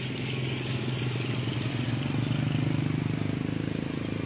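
Motorcycle engine running at low speed with a fast, even pulsing note that swells somewhat louder about two seconds in, then eases off near the end.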